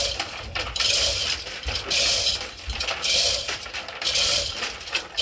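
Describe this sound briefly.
Metal work on a seized old boat engine.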